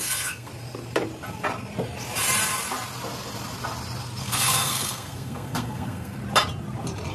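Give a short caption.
Clanking and scraping of heavy hand tools on a steel truck-chassis channel as a screw clamp is worked.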